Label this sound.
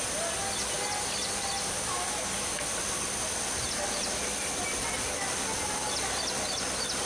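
bird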